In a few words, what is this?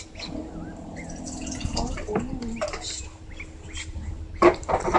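kitten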